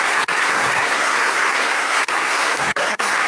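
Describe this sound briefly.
Congregation applauding steadily, broken by a few brief dropouts in the audio.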